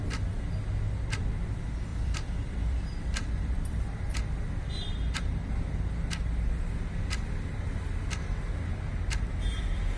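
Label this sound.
clock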